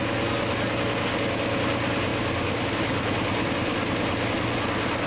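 Super Stock pulling tractor's engine running steadily and loudly with a fast, even firing rhythm, as the tractor sits hooked to the sled.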